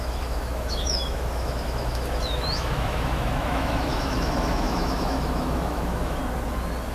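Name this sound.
bird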